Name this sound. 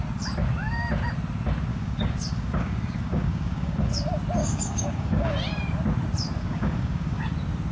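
animal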